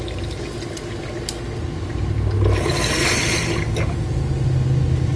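Water bubbling and gurgling in a mason-jar bong as a hit is drawn through it, the jar filled high with water from melted ice. A brief airy rush comes about two and a half seconds in as the bowl slide is pulled and the chamber is cleared.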